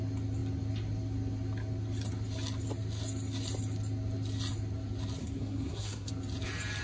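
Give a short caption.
A steady low motor-like hum.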